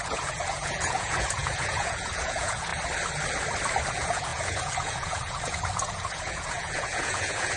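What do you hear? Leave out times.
Small woodland waterfall trickling down a rock ledge: a faint, steady rush of running water.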